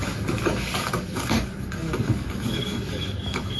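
Plastic wrapping and packing tape on a cardboard carton being pulled and torn open: crackling and rustling, with a sharp snap just before one and a half seconds in.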